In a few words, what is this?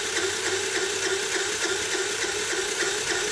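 starter motor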